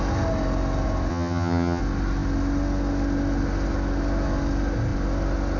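John Deere X585 garden tractor's twin-cylinder engine running at a steady pitch as the tractor drives forward pushing snow with its front blade.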